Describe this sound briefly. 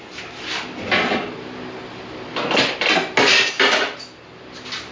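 Welded steel square-tube windmill stand being handled and tipped, giving a series of metal knocks and clanks.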